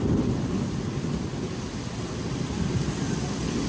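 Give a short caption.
Rain falling steadily.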